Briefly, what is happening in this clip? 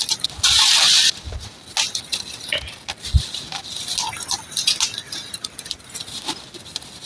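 Lumps of charcoal clicking as they are placed by hand into a small charcoal stove.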